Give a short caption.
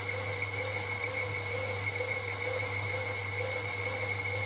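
Small metalworking lathe running at a steady speed during a facing cut on a steam engine cylinder casting.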